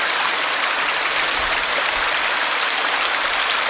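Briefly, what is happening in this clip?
Small forest brook babbling steadily: a gentle, even rushing and splashing of running water.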